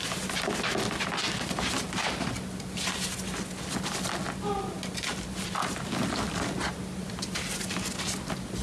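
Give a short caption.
Gym chalk chunks being crushed and crumbled by hand in a bucket of chalk powder: soft, gritty crunching and crumbling.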